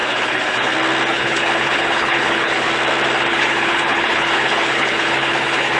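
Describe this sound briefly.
Caterpillar compact track loader's diesel engine running steadily, with its hydraulics driving a snow-clearing attachment down into a snowbank.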